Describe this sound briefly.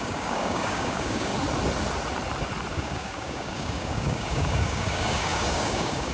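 Small surf breaking and washing up a sandy shore in repeated swells, with wind rumbling on the microphone.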